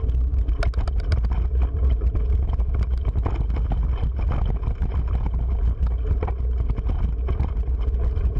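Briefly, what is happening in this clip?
Mountain bike ridden over a rough, rocky dirt trail, heard from a handlebar-mounted GoPro: a loud, steady low rumble of wind and tyres on dirt, with frequent small rattles and knocks from the bike.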